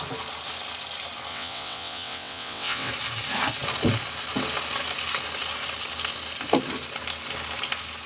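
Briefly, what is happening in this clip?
Knife chopping green onions on a cutting board, quick sharp taps in irregular runs for most of the first two-thirds.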